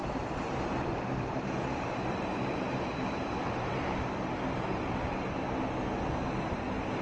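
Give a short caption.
Jet engines of a Boeing 767-200F freighter on final approach: a steady, even rush of engine noise.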